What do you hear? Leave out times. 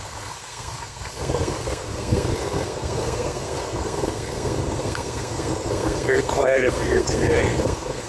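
Wind rumbling on a phone microphone while riding a bicycle: a steady low rumble.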